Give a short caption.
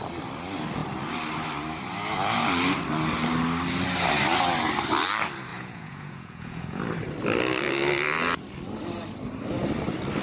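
Dirt bike engines revving and passing, rising and falling in pitch.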